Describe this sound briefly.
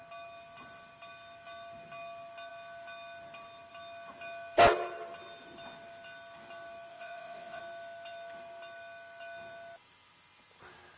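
Narrow-gauge K-36 steam locomotive No. 487 working: a steady whine of several fixed tones over a faint regular beat, a sound likened to breathing.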